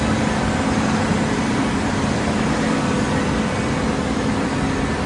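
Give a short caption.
TCM horizontal hydraulic baler running: a steady machine hum with a low drone from its hydraulic power unit.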